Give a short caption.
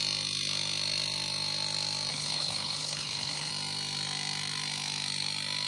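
Milwaukee SDS Max chipping hammer with a floor-scraper blade running steadily as it scrapes sticky carpet glue off a concrete slab.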